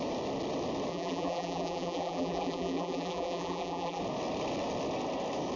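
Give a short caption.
Stadium crowd roar mixed with crackling fireworks and pyrotechnics.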